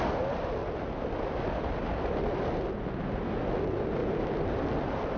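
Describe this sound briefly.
Airflow in paraglider flight buffeting the camera's microphone.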